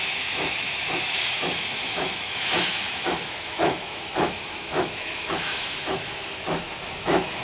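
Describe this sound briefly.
Steam locomotive 78018, a BR Standard Class 2MT, hissing steam as it draws in.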